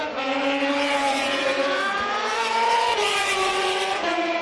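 1000 cc superbike motorcycles racing past at high revs. The engine note climbs, then drops back several times as the riders shift up under acceleration.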